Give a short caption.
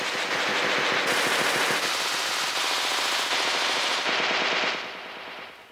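A rain recording sampled into a tablet keyboard app and played key by key.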